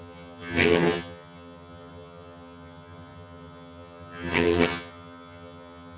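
FroliCat FLIK automatic cat toy's battery-driven motor whirring in two short bursts, about a second in and again after about four and a half seconds, as it flicks its string at random intervals.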